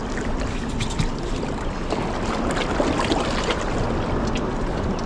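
Seawater lapping and sloshing against the rocks at the water's edge, a steady wash broken by many small splashes and ticks.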